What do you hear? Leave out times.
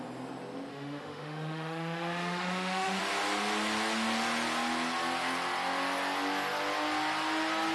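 Porsche 997 911 Carrera flat-six engine making a wide-open-throttle pull on a chassis dyno.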